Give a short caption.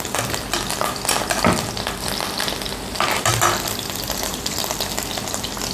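Shrimp frying in olive oil in a pan, a steady sizzle. A few sharp clinks of a utensil against the pot and plate break through as boiled calamari rings are lifted out.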